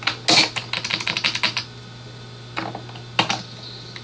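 Computer keyboard keystrokes: a quick run of key presses in the first two seconds, the sharpest about half a second in, then a pause and a few single taps near the end, as Emacs-style Ctrl shortcuts and arrow keys are pressed.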